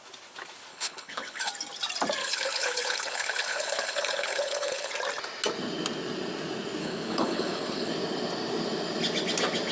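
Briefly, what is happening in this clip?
Water being poured into a pot for coffee, the pitch rising as the vessel fills.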